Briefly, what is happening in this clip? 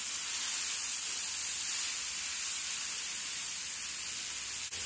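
Drumstick pieces, onion and tomato sizzling steadily as they fry in oil in a pan, a soft even hiss.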